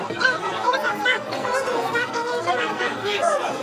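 Boys' voices chattering and calling over one another, the words not clear.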